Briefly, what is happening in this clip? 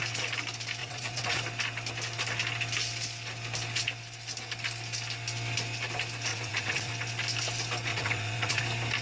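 Ice cubes dropping from a Hoshizaki ice maker's chute and clattering onto the pile of ice in its storage bin, many small clinks in a row. A steady low hum from the running machine lies underneath.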